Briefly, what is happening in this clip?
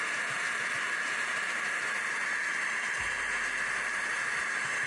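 Handheld gas torch burning with a steady hiss as it heats an aluminum flange plate for brazing.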